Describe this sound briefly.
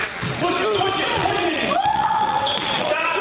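A basketball being dribbled on a hardwood gym floor during a game, with many short, high sneaker squeaks and shouting voices over it.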